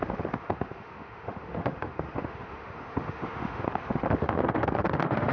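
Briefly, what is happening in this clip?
Wind buffeting the microphone in gusts, with crackling pops.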